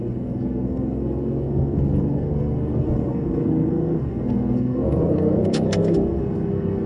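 BMW i8's turbocharged 1.5-litre three-cylinder engine running under way, heard from inside the cabin. The engine note drops about halfway through, then climbs again. A few sharp clicks come near the end.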